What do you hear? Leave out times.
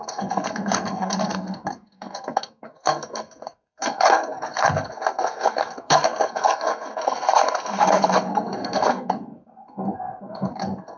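Foil wrapper of a trading card pack crinkling and crackling as it is torn open by hand.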